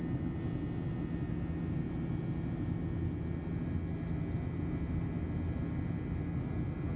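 Steady, loud cabin noise of a Boeing 737-700 climbing through cloud: the rumble of its CFM56-7B turbofan engines and airflow, with a few faint steady whining tones above it.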